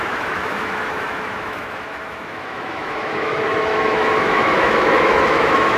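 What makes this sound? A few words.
model train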